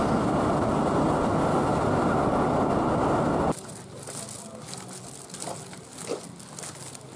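Steady rumble of a moving vehicle that cuts off abruptly about three and a half seconds in. After that comes a quiet outdoor background with a few faint clicks and light steps.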